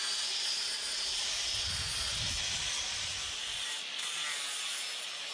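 Power sander running against log walls: a steady hiss of abrasive on wood over a faint motor whine. A low rumble underneath drops out about three and a half seconds in.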